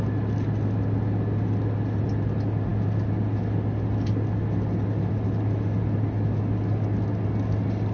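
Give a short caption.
Jet airliner cabin noise in cruise flight: the steady rush of the engines and airflow, with a constant low hum and no change throughout.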